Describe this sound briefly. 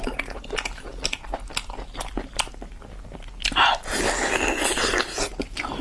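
Close-miked eating of braised bone-in meat that is full of tendon.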